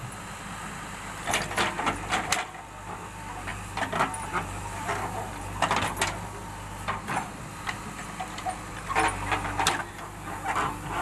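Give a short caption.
Diesel engine of a JCB backhoe loader running steadily while the rear bucket digs and lifts soil, with repeated short knocks and scrapes from the digging.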